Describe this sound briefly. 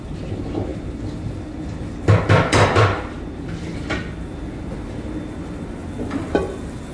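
Metal kitchen utensils clinking and knocking against pots and dishes: a few separate clatters.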